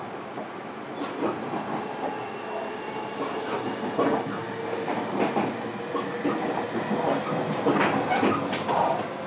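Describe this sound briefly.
Inside a 305 series electric train's motor car running at speed: a steady motor whine that slowly rises in pitch over the rumble of the wheels, with wheels knocking over rail joints several times.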